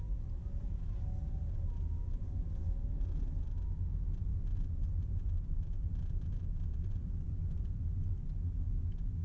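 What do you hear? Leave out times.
Perodua Myvi 1.5 H heard from inside the cabin while driving slowly: a steady low engine and road rumble.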